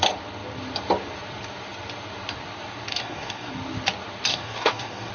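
Sharp metal clicks and clinks of a steel box spanner and clutch holding tool working the left-hand-threaded clutch centre nut of a Bajaj Discover engine as it is tightened. The clicks come singly at uneven gaps, about one a second.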